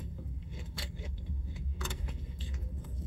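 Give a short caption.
Plastic fork clicking and scraping in a plastic clamshell salad container, with lettuce being chewed, over a steady low hum.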